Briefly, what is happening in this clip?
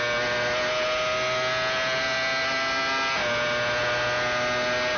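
1995 Benetton-Renault Formula One car's V10 engine at high revs, heard onboard.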